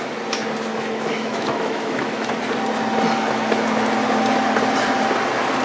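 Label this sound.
machine hum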